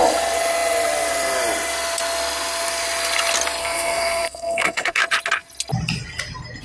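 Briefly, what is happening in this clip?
Hands handling a TV's LED backlight panel and diffuser sheets.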